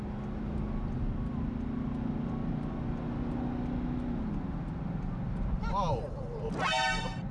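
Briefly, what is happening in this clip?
Steady engine and road noise from a moving car.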